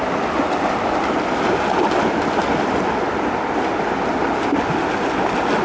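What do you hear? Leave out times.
Shallow river rushing steadily over stones, with a few brief splashes from a German Shepherd running through the water.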